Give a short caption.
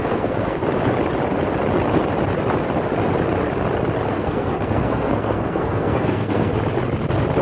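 Steady rush of wind on the microphone of a moving motorcycle, mixed with its engine and road noise at riding speed.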